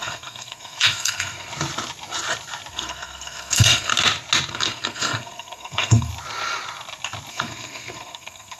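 A one-litre juice carton being opened by hand, its plastic cap and seal giving a series of small irregular clicks and crackles, the loudest cluster about three and a half seconds in.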